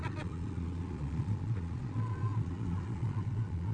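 Winged sprint car engines droning steadily as a pack of cars circles the dirt oval together.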